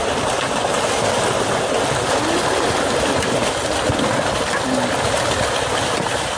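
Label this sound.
splashing fish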